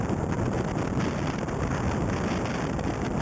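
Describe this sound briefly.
Wind rushing over an exterior camera's microphone as a Mitsubishi Lancer Evo III rally car drives at speed on a gravel stage, its engine and the tyres on the gravel blended into a steady dense roar.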